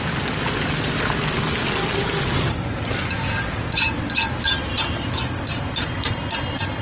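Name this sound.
frying, pot clinks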